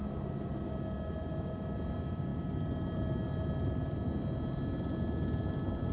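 Helicopter heard from inside its cabin: a loud, steady rotor and engine rumble with several steady whining tones on top. It grows slightly louder about two and a half to three and a half seconds in.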